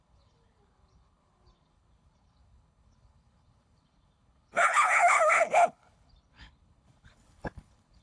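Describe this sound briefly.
Wolf-dog puppy barking in a few separate spells, with long quiet gaps between.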